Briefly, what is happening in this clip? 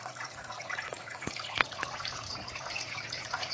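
Water trickling and bubbling in a goldfish fry tank, a steady fizzing crackle with small scattered ticks.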